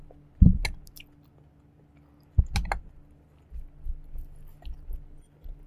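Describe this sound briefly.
Close-miked chewing of a mouthful of food, in soft irregular strokes.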